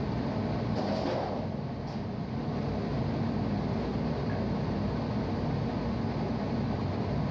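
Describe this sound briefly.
Paint spray booth's air handling running as a loud, steady rush.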